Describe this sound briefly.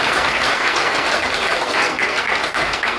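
An audience applauding.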